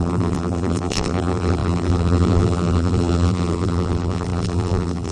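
Steady low rumble of sea surf and wind on the microphone, with a few light clicks, the sharpest about a second in.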